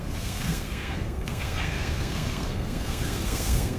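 A few faint swishes of a paint roller being rolled over the flat top of a wooden unit, over soft room noise.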